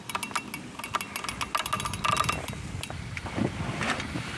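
Fishing reel ratcheting in rapid clicks while a catfish is fought from the boat, with a louder, faster spurt of clicking about two seconds in.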